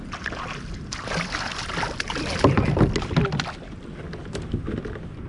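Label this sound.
water splashing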